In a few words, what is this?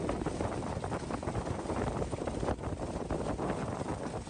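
boat engine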